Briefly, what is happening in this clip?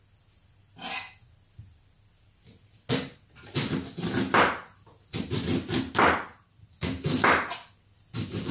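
Sharp kitchen knife scraping kernels off fresh corn cobs.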